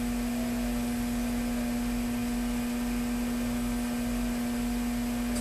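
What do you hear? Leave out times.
A steady hum at one constant pitch with fainter overtones above it, unchanging throughout.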